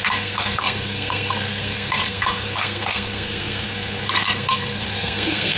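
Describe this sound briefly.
Ground onion, ginger and garlic paste sizzling as it hits hot oil in an aluminium kadhai, with sharp clinks of the spoon and jar against the pan as the paste is scraped in and stirred.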